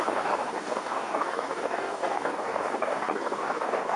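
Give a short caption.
Wind buffeting the microphone of a camera mounted on an open-top convertible as it drives.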